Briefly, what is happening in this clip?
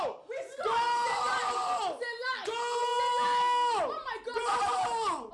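Football fans screaming in celebration of a goal: long, high-pitched held yells, each dropping in pitch as it ends, one after another with short breaks for breath. The later yells are shorter.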